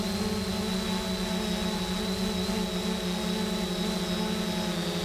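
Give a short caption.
3DR Solo quadcopter's four electric motors and propellers humming steadily in flight, heard from on board the drone: a constant low drone with a thin high whine above it.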